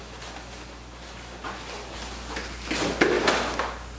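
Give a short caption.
Irregular thuds, stamps and cloth rustling from two karateka in gis striking, grabbing and taking each other down on floor mats.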